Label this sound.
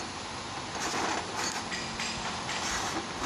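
labelling machine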